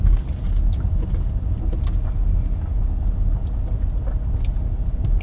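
Steady low rumble of a car's engine and tyres heard from inside the cabin while driving, with a few faint light clicks.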